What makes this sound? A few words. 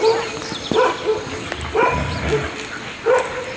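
dog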